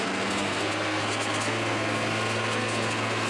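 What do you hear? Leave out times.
John Deere 8100 tractor's six-cylinder diesel engine running steadily under load while pulling a disk ripper.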